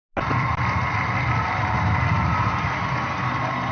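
Dead silence for a moment, then a sharp click and steady background noise with a faint low hum, the sound of a cut or gate in the recording opening onto the venue's ambience.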